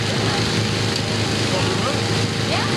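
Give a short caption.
Steady rushing noise with scattered faint voices calling.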